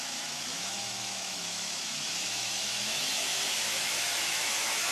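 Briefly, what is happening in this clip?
A two-wheel-drive pulling pickup's engine at full throttle, hauling a weight-transfer sled down the dirt track.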